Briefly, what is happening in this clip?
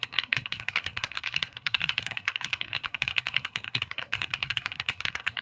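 Fast, continuous typing on a Bubble75 mechanical keyboard with Krytox-lubed 43 Studio OPBlack linear switches on a polycarbonate plate and clone GMK Shoko keycaps: a dense run of keystrokes, broken by a few brief pauses.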